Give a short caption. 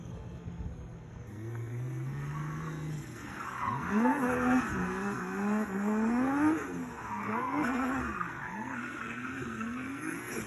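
A drift car's engine pulls away, its revs climbing through the gears.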